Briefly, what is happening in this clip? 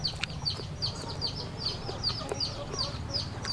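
Chicks peeping without a break.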